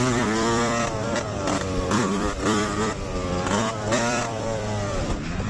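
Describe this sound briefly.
Yamaha YZ125X single-cylinder two-stroke motocross engine revving hard.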